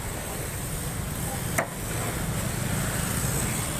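Steady low rumble of street traffic with motorbikes passing close by, and a single sharp click about two seconds in.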